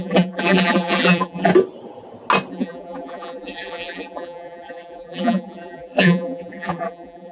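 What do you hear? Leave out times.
Kitchen handling noises: an aluminium cooking pot and kitchenware knocking and clinking as they are moved and set down on a tiled counter.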